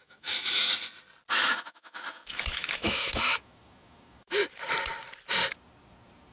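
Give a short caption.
A woman's distressed breathing, heard as short separate gasps and shaky exhales with pauses between them.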